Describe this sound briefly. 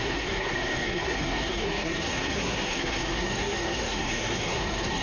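Automatic cartoning machine running steadily, packing bags into cartons: continuous mechanical noise with a steady high whine and a few sharp clicks.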